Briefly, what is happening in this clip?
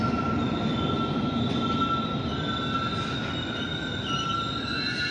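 Subway train running along the track with a steady, loud rumble.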